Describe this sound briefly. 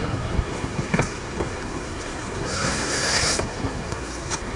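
Chopsticks stirring and tossing sauce-coated ramen noodles and rice in a stainless steel bowl.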